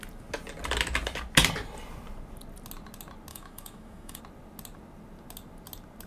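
Computer keyboard typing in a quick run of keystrokes, followed by a series of separate clicks spaced a fraction of a second to a second apart, typical of mouse clicks.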